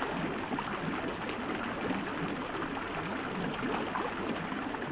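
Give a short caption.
Running, splashing water, like a small stream or cascade.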